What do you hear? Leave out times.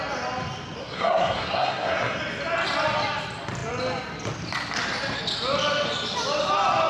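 Basketball being dribbled on a gym floor during play, with players and spectators shouting throughout in a large echoing hall.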